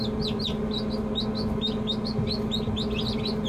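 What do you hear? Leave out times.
Newly hatched chicks peeping in an incubator: rapid runs of short, high cheeps, some louder than others, over a steady low hum.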